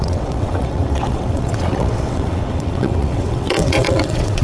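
Low steady wind rumble, with a short clatter of clicks and knocks about four seconds in as fishing gear is handled in the boat.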